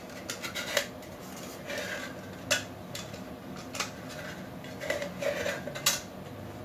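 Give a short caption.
Thin aluminium camp mug, its aerosol-can aluminium lid and other cans clinking, knocking and scraping together as they are handled and nested into one compact set. Scattered clicks and taps.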